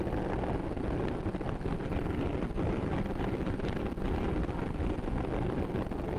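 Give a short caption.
New York City Subway 4 train running at speed through a tunnel, heard from inside the car: a loud, steady rumble of wheels on rails that does not let up.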